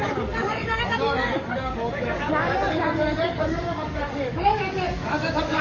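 Several people talking over one another, a steady chatter of voices with no single clear speaker.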